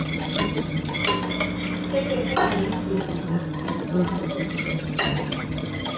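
Wire balloon whisk stirring a thin mixture of milk, sugar and yeast in a glass bowl, with a few sharp clinks as the whisk hits the glass.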